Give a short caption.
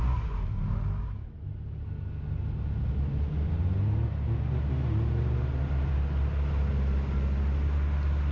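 Engines of 4x4 off-road vehicles labouring through mud, their pitch rising and falling as the drivers rev.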